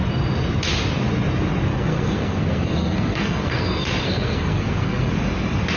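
Chalk tapping and scratching on a blackboard in short, separate strokes while small figures are drawn. The sharpest tap comes about half a second in, with more clusters of strokes in the middle and near the end, over a low steady hum.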